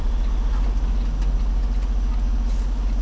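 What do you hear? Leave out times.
Detroit DD15 diesel engine of a 2016 Freightliner Cascadia running at low speed, heard from inside the cab as a steady low hum.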